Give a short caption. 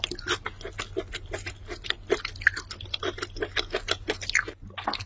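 A person chewing food: a dense run of small, quick mouth clicks and crackles.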